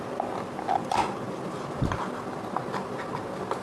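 Small cardboard box being handled and opened: a few light taps and clicks of the cardboard flap, the sharpest about a second in, with a soft low thump near two seconds and faint ticks after.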